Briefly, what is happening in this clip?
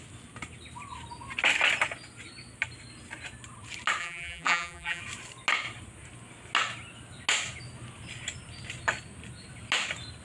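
Bamboo being hacked with a bolo.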